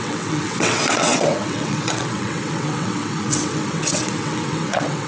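Plastic kitchenware handled on a countertop: a sharp click about a second in, then brief scraping and rustling, with a few faint ticks and another click near the end, over a low steady hum.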